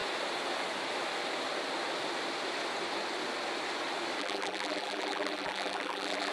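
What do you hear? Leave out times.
Heavy rain on a glass roof: a steady, even hiss.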